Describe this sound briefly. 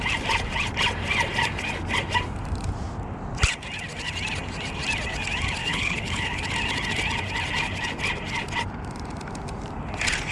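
Spinning reel being cranked to reel in a hooked fish, its gears whirring with rapid clicks.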